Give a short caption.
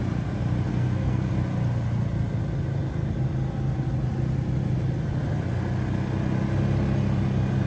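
ATV engine running steadily while under way, its note rising and falling a little as the throttle changes.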